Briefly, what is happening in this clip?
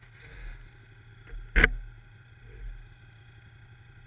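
Snowmobile engine idling steadily.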